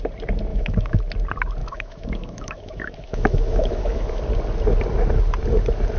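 Underwater sound picked up by an action camera in its waterproof housing: a low, muffled rumble of moving water with scattered faint clicks and crackles. About three seconds in, it abruptly gets louder.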